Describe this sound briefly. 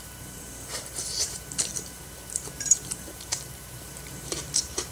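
Close-up eating sounds: a metal fork clinking and scraping on a ceramic plate of fried instant noodles, with chewing and sharp mouth clicks scattered throughout.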